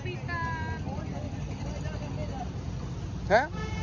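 Street ambience: a steady low rumble of road traffic with faint voices in the background, and a short, loud rising call from a voice about three and a half seconds in.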